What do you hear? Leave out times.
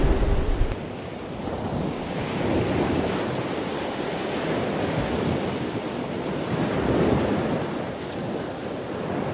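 Ocean surf breaking on a shore, with wind.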